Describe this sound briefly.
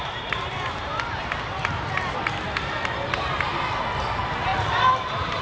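Busy volleyball tournament hall: a steady din of many voices, with sneakers squeaking on the court floor and volleyballs being struck and bouncing, several short sharp knocks from different courts.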